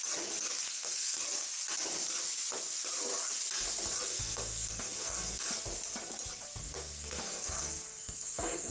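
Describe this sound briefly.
Chopped onions, garlic and turmeric frying in hot oil in a metal kadai, with a steady sizzle.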